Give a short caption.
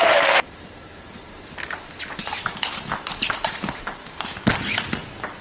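Table tennis ball clicking off bats and table in quick, irregular strokes during rallies.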